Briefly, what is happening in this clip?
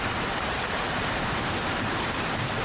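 Steady rain falling on a hard street, an even hiss with a few sharp drips.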